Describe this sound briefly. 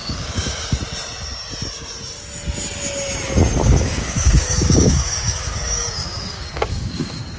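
Radio-controlled model jet taking off and flying past.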